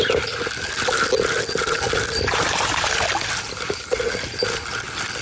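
Fishing reel being cranked with soft, irregular clicking, and light splashing of the lure or a small largemouth bass on the pond surface.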